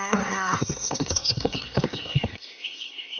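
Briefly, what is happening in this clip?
Cow mooing.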